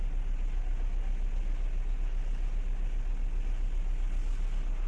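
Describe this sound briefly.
Steady low rumble of a ship's diesel engines heard on board, with a fast, even throb.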